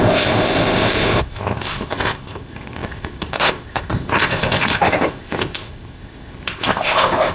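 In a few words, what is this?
plastic packaging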